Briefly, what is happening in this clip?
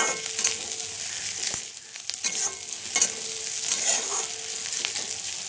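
Sliced onions and green chillies sizzling as they stir-fry in a metal kadhai, with a metal spatula scraping and knocking against the pan in frequent sharp clicks as they are tossed.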